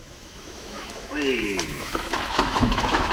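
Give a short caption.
A person climbing into a plastic tube slide and starting down it: scraping and knocking on the plastic.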